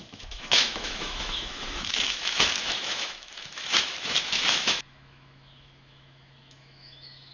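Clear plastic sheeting rustling and crackling as it is pulled off a large cardboard box, with several sharp crackles. The crackling stops abruptly about four and a half seconds in, leaving a low steady hum and faint bird chirps.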